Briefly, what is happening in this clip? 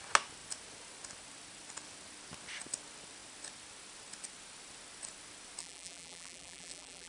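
Pages of a paperback book being leafed through by hand.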